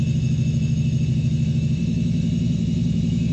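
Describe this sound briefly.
Samsung Voyager 6 SV0844A 8.4 GB hard drive seeking rapidly under a seek-pattern test: a dense, fast buzz of head-actuator seeks.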